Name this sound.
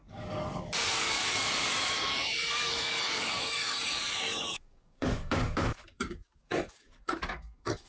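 plywood boards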